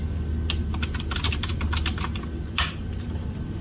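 Typing on a computer keyboard: a quick run of key clicks, then one louder single keystroke a little before three seconds in.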